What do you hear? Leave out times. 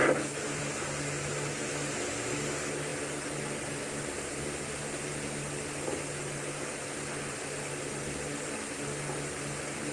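AM radio tuned to 1134 kHz before the station signs on: steady static hiss with a low hum.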